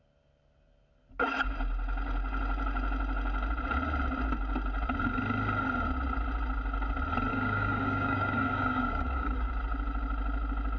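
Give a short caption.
ATV engine running steadily while riding along a sandy trail, with wind buffeting the microphone.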